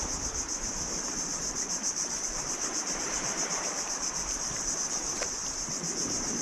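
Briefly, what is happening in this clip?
A steady, high-pitched insect chorus trilling with a fast pulse, over a soft wash of wind and water.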